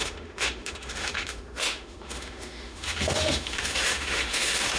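New sprocket bolts, nuts and lock tabs clicking and clinking against each other in a plastic bag as it is handled. From about three seconds in, the plastic bag crinkles.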